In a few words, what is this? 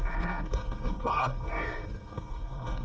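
car interior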